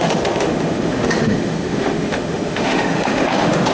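Assembly-line clatter of tools and metal parts: a string of light clicks and taps, bunched near the start and again near the end, over a steady low background noise.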